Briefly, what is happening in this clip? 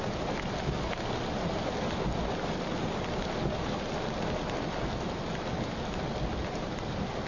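Heavy rain pouring down on a car and the flooded tarmac around it, heard from inside the car: a steady, dense hiss with scattered sharp drop ticks.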